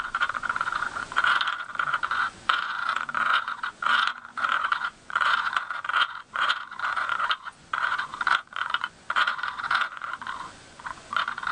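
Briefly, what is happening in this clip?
Two wax-filled glass candle jars rubbed against each other in short back-and-forth strokes, a continuous glass-on-glass scraping.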